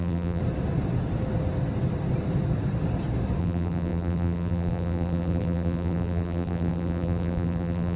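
Airbus A321 cabin noise heard from a window seat in flight: the steady low rumble of the engines and airflow, with a faint steady tone above it.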